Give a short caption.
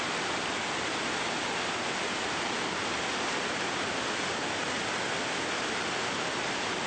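Loud, steady rush of whitewater from the Merced River's cascades, running high with spring snowmelt.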